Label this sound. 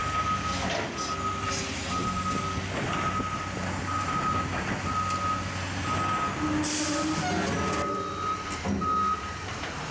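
wheel loader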